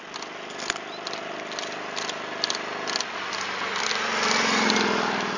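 Bicycle coasting fast downhill on asphalt: steady tyre and road noise with sharp rattles from the bumpy ride, swelling louder about three and a half seconds in as speed builds.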